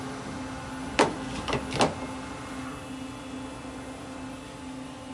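Steady hum from a powered-up Brother TC-32BN-QT CNC drill and tap centre standing idle. About a second in come three sharp knocks in quick succession.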